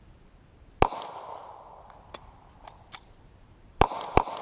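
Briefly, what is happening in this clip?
9mm semi-automatic pistol firing Winchester steel-cased 115-grain rounds.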